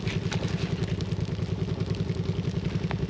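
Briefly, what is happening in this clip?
A small engine idling steadily, with a rapid, even pulse.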